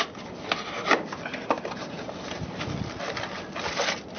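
Paper and plastic packaging handled and opened with gloved hands to take out a replacement compressor loader piston: rustling and crinkling, with several sharp crackles.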